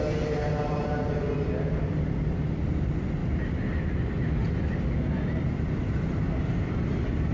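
A train approaching along the tracks, making a steady low rumble.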